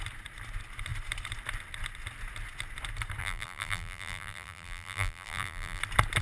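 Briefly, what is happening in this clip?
Downhill mountain bike ridden fast over a rocky, rooty trail: wind on the helmet-mounted microphone and tyres rumbling over the ground, with frequent knocks and rattles from the bike.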